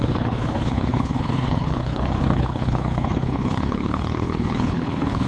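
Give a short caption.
Honda CRF230F dirt bike's single-cylinder four-stroke engine running under the rider as it is ridden along a trail, the throttle rising and falling.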